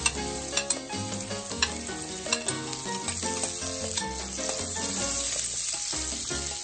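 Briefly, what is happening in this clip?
Sliced onions sizzling in hot oil in a wok, stirred and scraped with a metal spoon, with occasional sharp clicks of the spoon against the pan.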